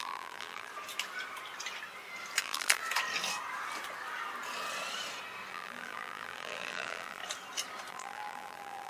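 A cormorant working a large fish in its bill in a plastic bucket of water: sharp clicks and taps with light splashing. The clicks cluster loudest about three seconds in, with a few more near the end.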